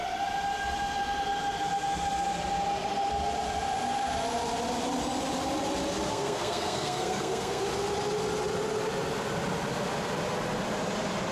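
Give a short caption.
Hanshin 5500 series 'Jet Car' commuter train standing at the platform.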